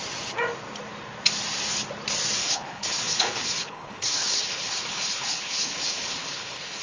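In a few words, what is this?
spray can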